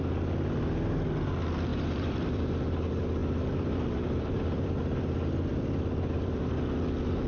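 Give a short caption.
Homemade drag race boat's engine running hard at speed, the pitch rising and falling a little, with water and wind rushing past.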